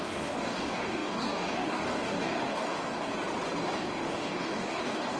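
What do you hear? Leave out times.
Freight cars of a passing train rolling by close at hand: a steady, loud noise of steel wheels running on the rails.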